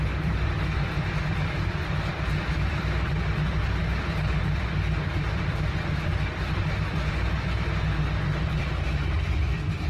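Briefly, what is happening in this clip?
Freshly built Shafiroff 427 V8 running steadily at idle on its first fire-up.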